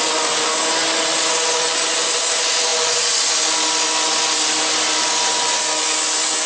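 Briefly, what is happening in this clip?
Abrasive disc cutter grinding through the steel body of a railway coach: a steady grinding noise with a constant whine, unchanging throughout.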